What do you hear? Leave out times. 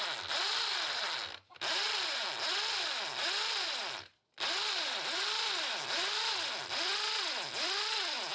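Corded electric drill boring a long drill bit into a concrete block to make a guide hole. The motor's pitch rises and falls in quick repeated surges.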